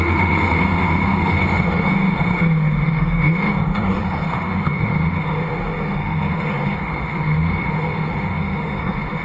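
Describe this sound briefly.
Engine of an off-road vehicle driving over sand dunes, heard from inside the cab.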